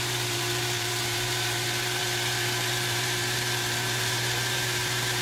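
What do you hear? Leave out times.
Boat's outboard motor running at low speed.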